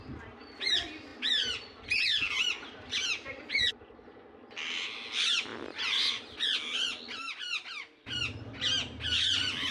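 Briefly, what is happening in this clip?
Indian ringneck parakeet making short, high-pitched calls in quick runs.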